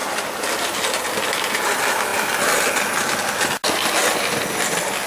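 Hornby GWR Dean Single model locomotive running along the layout's track, a steady running noise of motor and wheels on rail that swells in the middle and breaks off for an instant about three and a half seconds in.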